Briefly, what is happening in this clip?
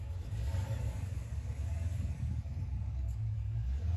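Carbureted Ford V8 running at a deep, rumbling idle, swelling several times with light blips of the throttle.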